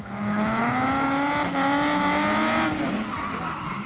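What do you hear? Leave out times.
Drift car engine revving up and down hard while its rear tyres squeal through a slide.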